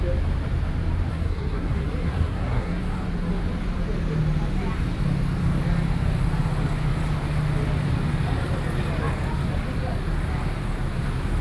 Taipei - Traffic noise
Traffic noise, Sony PCM D50 + Soundman OKM II
Daan District, Taipei City, Taiwan